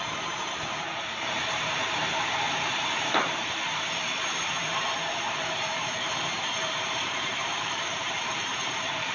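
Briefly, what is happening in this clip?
Band sawmill blade ripping through a dry bengkirai (yellow balau) hardwood timber: a steady hiss and whine of the saw running under load in the cut.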